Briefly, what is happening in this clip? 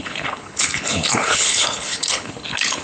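Close-up wet chewing and mouth smacks of a person eating saucy spicy instant noodles: a dense, irregular run of short wet clicks. A fork scrapes and taps on the plate as it twirls up more noodles.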